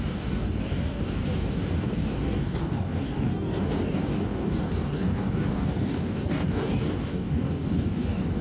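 New York City subway Q train running on its rails, heard from inside the car: a steady low rumble of wheels and car body, with a few sharper clacks of the wheels over rail joints about four and a half and six and a half seconds in.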